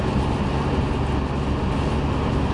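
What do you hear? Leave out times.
Steady road noise of a car driving on a snow-covered highway in a blizzard: a constant low rumble of tyres and engine with a faint steady hum, mixed with wind noise.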